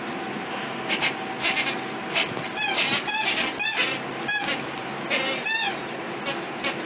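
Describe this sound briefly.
A rubber squeaky dog toy chewed by a labradoodle puppy: a long run of short, high squeaks, each rising and falling in pitch. They come in irregular clusters of several at a time, with a few longer squeaks among them.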